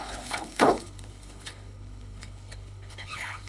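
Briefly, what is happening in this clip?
Plastic film wrapping on a boxed makeup brush set crinkling and rustling as it is handled.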